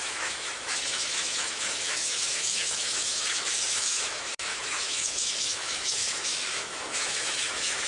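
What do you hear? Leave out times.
A groomer's high-velocity dog dryer blowing air through its hose into a dog's coat: a loud, steady rushing hiss.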